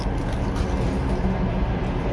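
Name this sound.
rumble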